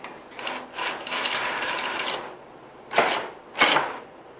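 Rusty brake and rear-axle parts of a 1941 Allis-Chalmers C scraping and grinding as a brake is worked by hand: one long scrape about a second in, then two short ones. The brake grabs.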